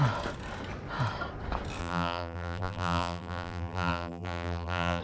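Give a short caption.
A cyclist breathing hard at an all-out sprint effort.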